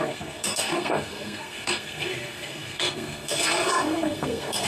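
A spatula stirring soy chunks, potato and papaya frying in a metal kadai, scraping the pan and knocking against its side about six times at uneven intervals.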